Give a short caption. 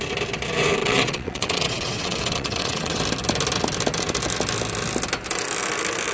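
Wooden hitch-mounted snow plow blade scraping and pushing snow across a driveway as a Honda Ridgeline reverses, its engine running underneath.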